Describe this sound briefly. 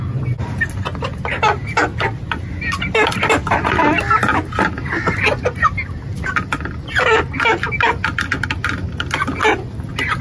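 Young Aseel chickens clucking and calling, mixed with many sharp clicks of beaks pecking feed from a plate.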